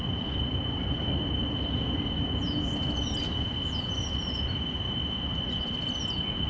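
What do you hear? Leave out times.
Boat motor running steadily with a low hum and a constant high-pitched whine.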